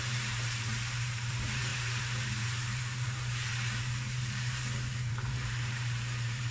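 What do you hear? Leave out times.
Moringa pods frying in a nonstick wok.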